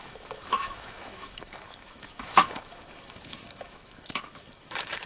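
Small foil-wrapped potatoes being set by hand into campfire embers: scattered light clicks and foil rustles over a faint hiss, the sharpest click about two seconds in.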